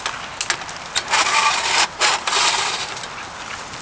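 Small folding metal twig stove being handled: a few light clicks, then two stretches of thin metal panels scraping and rubbing against each other, each about a second long.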